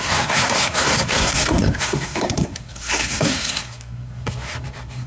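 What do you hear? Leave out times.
Cardboard box flaps being opened and rubbed, with cardboard scraping and the crinkling of a plastic bag being handled. The rustles come irregularly.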